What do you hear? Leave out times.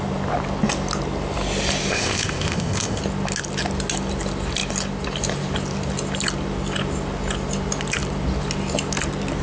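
Close-miked eating of spaghetti in tomato sauce: slurping of the noodles and wet chewing, with many small mouth clicks and several louder slurps.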